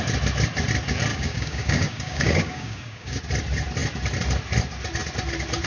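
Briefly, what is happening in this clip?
Ford 429 V8 in a 1951 Ford F-1 pickup running, newly got running, with the throttle worked.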